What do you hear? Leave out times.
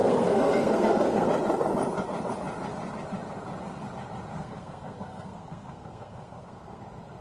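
ČSD T 478.3 'goggles' diesel locomotive hauling passenger coaches, approaching and passing.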